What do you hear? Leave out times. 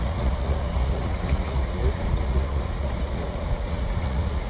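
Wind buffeting the microphone over the steady churn and slosh of river water stirred up by a departing paddleboat's wash.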